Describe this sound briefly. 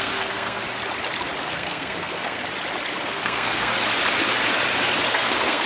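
Muddy snowmelt and rainwater rushing steadily down a channel dug through the snow and mud of a dirt road.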